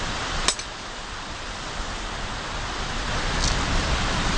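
Steady outdoor rushing noise, with a sharp click about half a second in and another about three and a half seconds in.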